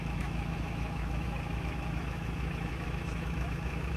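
Off-road buggy's engine idling steadily, with no revving.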